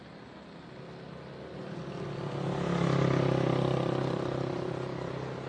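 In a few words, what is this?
road traffic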